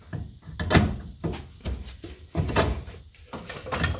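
Irregular clunks and scrapes of metal on metal as the steering knuckle is worked onto the upper ball joint stud of a 1983 Buick Regal's front suspension.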